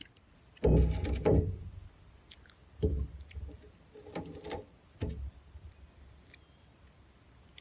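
A ceramic mug set down on a glass patio tabletop: two loud knocks about a second in, followed by a few softer clatters and knocks.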